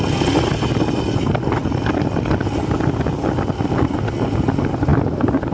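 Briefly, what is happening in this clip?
Royal Enfield Himalayan's 411 cc single-cylinder engine running steadily as the motorcycle rides along a rough dirt track.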